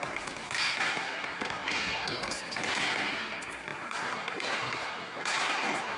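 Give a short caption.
Ball hockey play on a gym's wooden floor: frequent sharp clacks and knocks of sticks hitting the ball and floor, with short high squeaks and players calling out, all echoing in the hall.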